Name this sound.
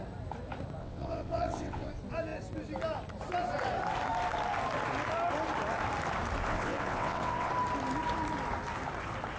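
applause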